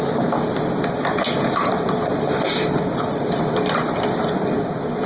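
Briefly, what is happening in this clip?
Toy front loader pushed through crumbly chunks of dig-kit dirt in a plastic tub: faint scraping and rustling, with scattered small clicks as pieces knock together and against the tub.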